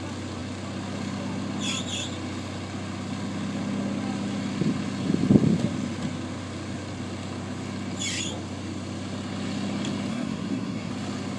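Small backhoe's engine running steadily while digging, with a louder, rougher rumble about halfway through and two short high squeaks, one about two seconds in and one about eight seconds in.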